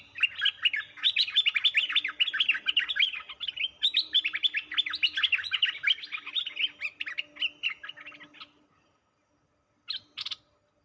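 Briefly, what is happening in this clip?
Bulbul singing in bouts of rapid, chattering notes.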